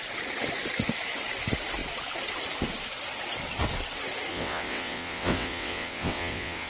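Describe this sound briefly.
Stream water running steadily.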